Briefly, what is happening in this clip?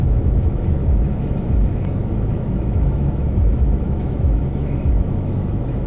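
Steady low rumble inside a car cabin.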